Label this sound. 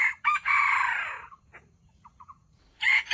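rooster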